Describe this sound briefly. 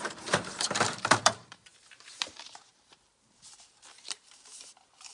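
Clear plastic blister packaging crinkling and crackling as it is handled.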